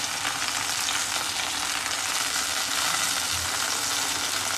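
Garlic, chillies and sauce sizzling steadily in hot oil in a ridged grill pan, a continuous fine crackle.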